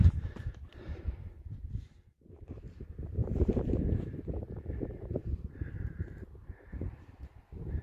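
Wind buffeting the microphone in uneven gusts, swelling about three and a half seconds in and again near the end. Faint short high tones come several times in the second half.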